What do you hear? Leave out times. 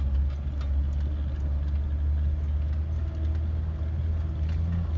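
Jeep engine running steadily as it drives on soft sand, heard from inside the cabin.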